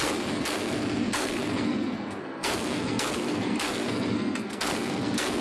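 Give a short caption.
Mini Draco, an AK-pattern pistol in 7.62×39 mm, fired single shot after single shot.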